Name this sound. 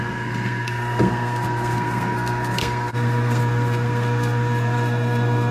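electrical hum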